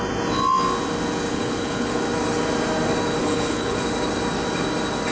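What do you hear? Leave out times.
Machine drilling a deep hole in 1.4301 stainless steel with a WIDIA TOP DRILL S+ 12xD solid-carbide drill under flooding coolant: a steady machining noise of cutting and coolant spray, with a thin high whine throughout.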